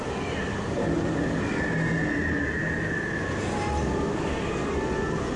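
Kiddie amusement-ride train running along its track: a steady rumble of wheels with a held high tone over it.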